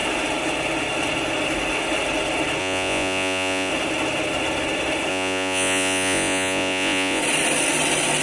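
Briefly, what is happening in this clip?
A power saw runs steadily.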